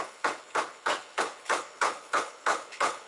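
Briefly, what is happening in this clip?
Repeated sharp knocks on wood.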